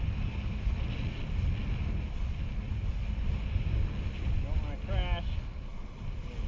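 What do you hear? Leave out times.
Wind buffeting the microphone and water rushing past a kiteboard as it rides across the lake, with a few short wordless voice-like glides.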